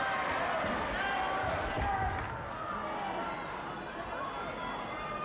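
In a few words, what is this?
crowd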